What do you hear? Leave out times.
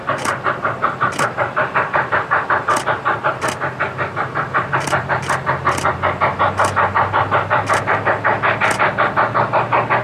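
Norfolk and Western J-class 611 steam locomotive working under load, its exhaust chuffing in a fast, even beat.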